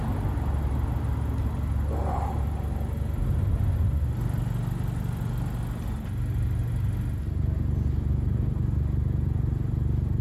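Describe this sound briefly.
2020 Honda Civic Si's turbocharged 1.5-litre four-cylinder idling steadily through an aftermarket cat-back exhaust, with a deep, even exhaust rumble.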